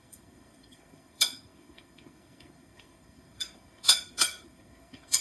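A spoon clinking against a plate as food is scooped from it: about five short, sharp clinks at uneven intervals, the loudest a close pair about three and a half seconds in, with fainter taps between.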